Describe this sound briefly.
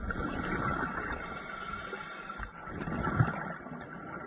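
Scuba diver breathing through a regulator underwater: a hiss on each inhale.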